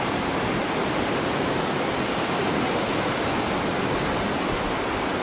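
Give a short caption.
Ocean surf washing steadily onto the beach.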